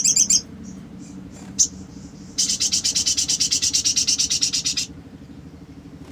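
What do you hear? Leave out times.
A sunbird calling: a string of short, sharp, high chirps, broken by rapid trills.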